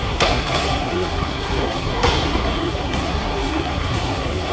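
Long subway-station escalator running with a steady low rumble, with a few sharp clicks, the loudest just after two seconds in.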